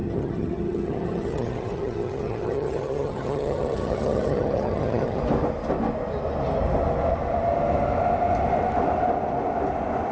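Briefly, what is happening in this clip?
Tokyu 6000 series electric train heard from inside a passenger car, running over rumbling wheel and rail noise.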